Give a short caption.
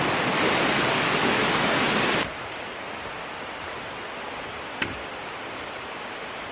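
Steady rushing of running water from a mountain stream.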